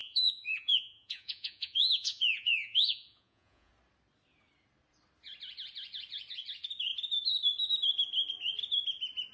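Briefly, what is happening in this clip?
A caged wambi (hwa mei mini) singing loudly in fast runs of rapid, downward-slurred whistled notes.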